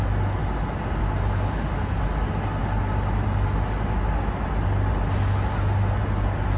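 Railway station ambience: a steady low rumble of trains standing at the platforms, with no distinct events.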